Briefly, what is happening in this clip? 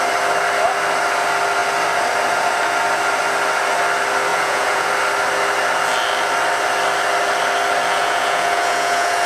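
Spindle moulder (wood shaper) running at full speed, its motor and cutter block giving a loud, steady whine.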